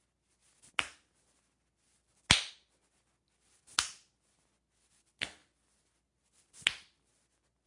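Open palms slapping a person's own body at the shoulder and ribs as the arms swing around the torso: five sharp slaps about one and a half seconds apart.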